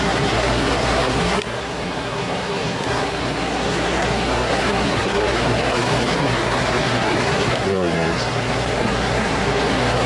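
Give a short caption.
A shallow, rocky creek rushing steadily over stones, with a steady low hum underneath.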